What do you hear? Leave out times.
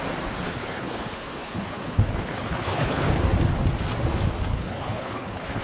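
Sea waves washing on a beach, with wind buffeting the microphone in uneven gusts.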